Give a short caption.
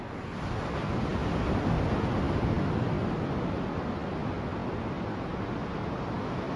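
Ocean surf breaking on the shore.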